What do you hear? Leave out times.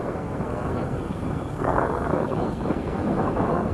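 Wind buffeting the microphone in gusts.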